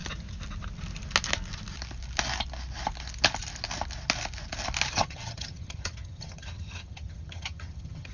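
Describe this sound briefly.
Wood fire crackling in a Winnerwell Nomad View tent stove, along with the crunch of a knife cutting through a crusty loaf of bread.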